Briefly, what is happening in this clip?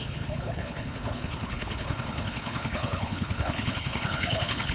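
Electric suburban local train running past close by.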